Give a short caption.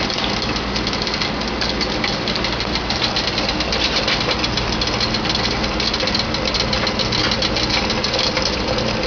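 Water boiling rapidly inside an aluminum soda can, giving a dense run of fine clicking and crackling.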